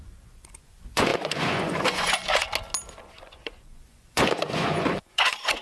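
Two rifle shots from a scoped bolt-action rifle, about three seconds apart, each a sharp crack followed by an echo that dies away over about a second.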